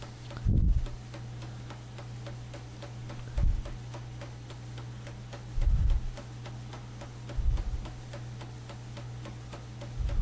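Pneumatic air hammer coming down on a hot steel knife tang in single, light blows about every two seconds, each a dull low thud, as the square tang is rounded up. Under it a steady low hum and a fast, even ticking about four times a second.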